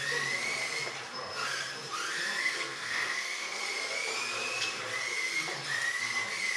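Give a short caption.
Small electric motors of 1/28-scale RC cars whining on the track.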